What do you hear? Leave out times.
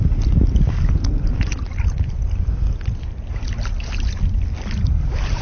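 Water sloshing and splashing as a long-handled scoop is worked under the surface by a wader, over a heavy low rumble of wind buffeting the microphone.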